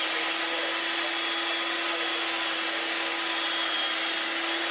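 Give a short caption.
Handheld electric mixer running steadily, its beaters whisking cake batter, with a constant motor whine.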